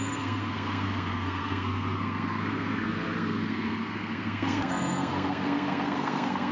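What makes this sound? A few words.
car engine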